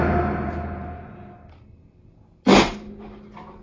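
The band's last electric guitar and drum chord rings out and fades away over about a second, leaving near silence. About two-thirds of the way in comes a single short, loud burst of sound.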